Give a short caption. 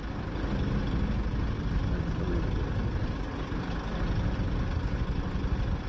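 Engines idling at a standstill in traffic: a 200cc motorcycle's single-cylinder engine and the diesel of a truck right alongside, a steady low rumble.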